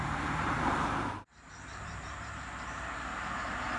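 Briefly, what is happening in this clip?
Cars passing on an open road.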